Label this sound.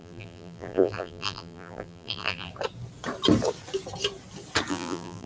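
mouth noise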